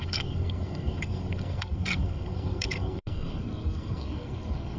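A ladle clinks and scrapes against a pot of porridge as it is stirred, giving a few sharp clicks over a low outdoor rumble. After a cut about three seconds in, a steady high-pitched pulsing tone runs through the background.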